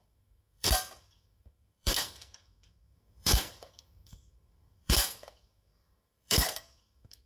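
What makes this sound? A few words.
airsoft pistol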